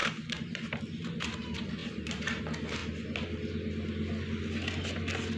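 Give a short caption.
Scissors snipping through paper, a run of short irregular clicks with paper rustling.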